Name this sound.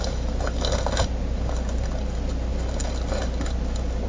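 plastic bag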